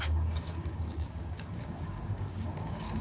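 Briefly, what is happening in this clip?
Vermiculite granules sprinkled from a gloved hand, pattering onto compost in plastic seed trays as a faint, irregular scatter of small ticks.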